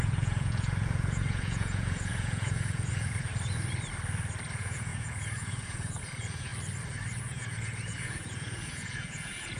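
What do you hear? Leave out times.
Open-air pond ambience.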